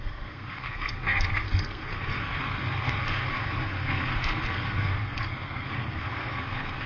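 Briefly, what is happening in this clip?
Mountain bike ridden fast down a dirt trail: wind rushing over the microphone and tyres rumbling on the dirt, with many small rattles and clicks from the bike over bumps.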